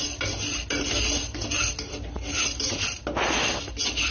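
A wooden spatula scrapes round the bottom of an aluminium pressure cooker in repeated strokes, stirring popcorn kernels through hot oil. There is one longer, louder scrape near the end.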